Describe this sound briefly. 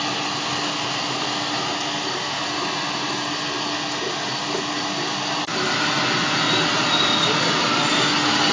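A steady mechanical hum holding one low note over a dense, noisy background.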